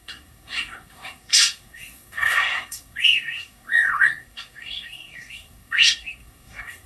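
Budgerigar chattering: scattered short chirps and sharp calls, with a run of wavering, warbling notes in the middle. The sharpest calls come about one and a half seconds in and about five and a half seconds in.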